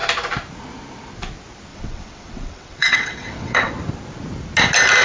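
Metal spoon and stainless steel measuring cup knocking together as the last bouillon paste is scraped off: a soft scrape at first, then a few sharp, ringing clinks in the second half, the loudest near the end.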